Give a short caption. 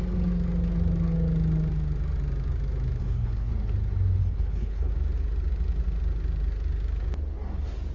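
Inside a London double-decker bus: steady low engine and road rumble, with a drive whine that falls in pitch as the bus slows for its stop.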